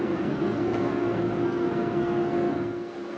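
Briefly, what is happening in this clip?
Overhead crane moving a hanging car body shell: a steady electric machine hum with a constant tone. It is louder.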